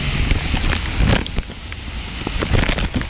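Rain falling on a wet paved path, with many small sharp drop hits and a low rumble of wind on the microphone.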